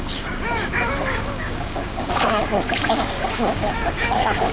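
Ducks calling: a run of short notes that rise and fall in pitch, sparse at first and growing busier and louder about halfway through.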